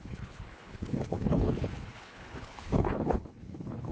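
Strong wind gusting over the microphone in a blowing snowstorm, coming in uneven swells with loud gusts about a second in and again about three seconds in.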